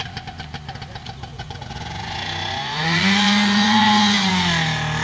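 Snowmobile engine in a golf cart running at lower, uneven revs, then revving up sharply about two and a half seconds in and holding a high steady pitch with a slight dip near the end as the cart accelerates.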